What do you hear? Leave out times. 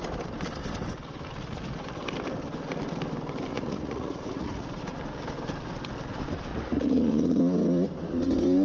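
Dirt bike engine revving up and down under load on a steep climb, the throttle opening and closing again and again.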